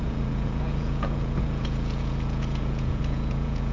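A boat-mounted engine running steadily with a constant low drone and hum, with a few light clicks over it.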